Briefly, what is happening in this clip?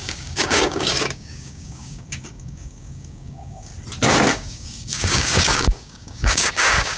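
Wrapping on a disposable grill being torn open and crinkled by hand, in irregular bursts with short pauses between them.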